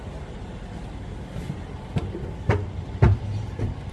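Footsteps on pavement, four steps about half a second apart in the second half, over a steady low rumble of vehicles.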